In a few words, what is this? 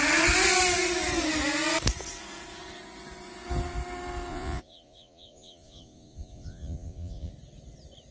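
drone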